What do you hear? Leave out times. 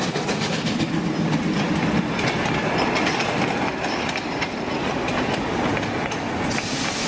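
Alberni Pacific Railway steam locomotive No. 7 working past close by with wheels clattering on the rails, fading as it draws away.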